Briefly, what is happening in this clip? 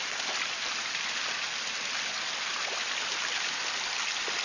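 Steady flow of shallow water in a stone moat, dotted with many small splashes and drips as a Samoyed's paws wade through it.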